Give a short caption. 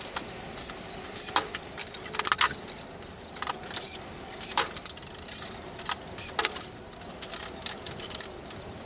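Thin wire jingling and clinking against a plywood tabletop as it is handled and worked, with irregular sharp clicks and taps.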